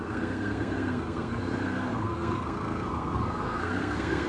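Three-wheeled auto-rickshaw's small engine running under load as it drives through deep mud, its pitch rising and falling slowly with the throttle.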